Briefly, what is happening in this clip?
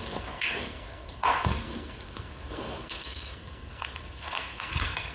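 Wooden sand-casting flask full of greensand being handled and turned over on a concrete floor: a series of knocks and scrapes.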